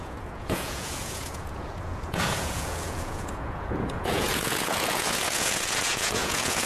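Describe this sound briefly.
ALDI 'Eruption' consumer fire-pot firework battery firing its shots one after another, about a dozen in all.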